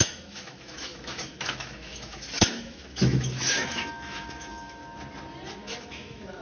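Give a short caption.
Scattered sharp metallic knocks and clinks from a diamond core drill and its steel rig stand being handled and adjusted into position, with the drill motor off.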